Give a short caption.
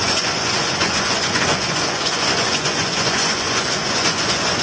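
Heavy rain falling on grass and wet paving, a dense, steady hiss.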